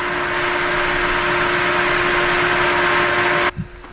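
Grain bin fan running: a loud, steady rush of air with a constant hum. It cuts off abruptly near the end, leaving a quieter background with a faint knock or two.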